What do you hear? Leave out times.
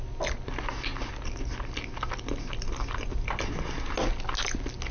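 Close-miked eating sounds: wet chewing and mouth smacks on soft chocolate cake, whipped cream and caramel sauce. Sharp clicks come at irregular moments throughout.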